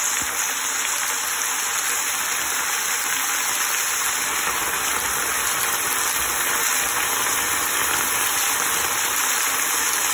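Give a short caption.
Food frying in oil in a pan, sizzling steadily.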